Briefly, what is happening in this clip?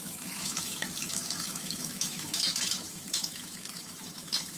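Tap water running onto cooked penne in a stainless-steel mesh colander, rinsing it in cold water.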